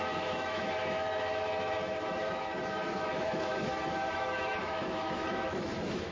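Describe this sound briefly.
Diesel freight locomotive's multi-chime air horn sounding four blasts, long, long, short, long: the standard grade-crossing signal. Underneath are the rumble of the passing locomotives and the clatter of wheels over the rails.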